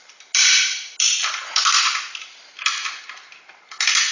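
Hand tool working on a rusted exhaust pipe-clamp bolt: about five short bursts of metal clicking and scraping, the loudest one about half a second in.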